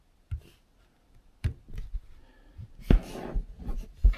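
Scattered light clicks and taps, with two short rustling handling noises about three and four seconds in, the louder of them the first.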